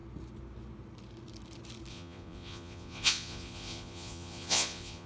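Soft tearing and crinkling as hands work a bread roll apart, over a steady low hum. Two sharp clicks stand out, about three and four and a half seconds in.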